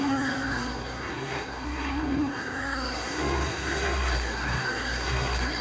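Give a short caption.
Nitro glow engine and rotors of a MSH Protos Nitro RC helicopter in flight.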